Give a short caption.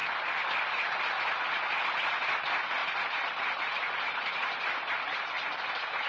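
A large audience applauding steadily: many hands clapping together in a dense, even patter.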